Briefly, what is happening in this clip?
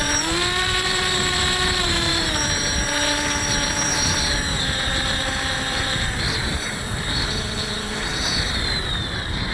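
Electric motor and propeller of a Hobbyking Breeze FPV model plane, heard from its onboard camera.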